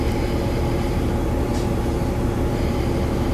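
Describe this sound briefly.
City bus engine idling, heard from inside the cabin as a steady low hum while the bus stands still.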